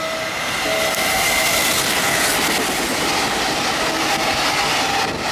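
Container freight train hauled by a JR Freight EF210 electric locomotive passing close at speed. A steady loud rush and rumble of wheels on rail as the locomotive and then the container wagons go by.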